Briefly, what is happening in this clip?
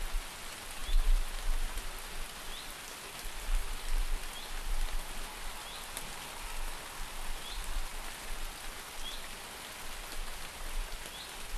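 Steady rain falling on garden leaves and patio paving.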